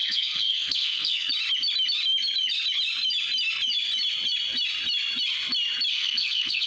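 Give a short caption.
Barred rail calling.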